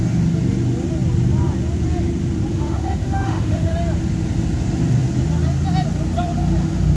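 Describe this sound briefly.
Ford Transit minibus engine idling with a steady low rumble, while people talk faintly in the background.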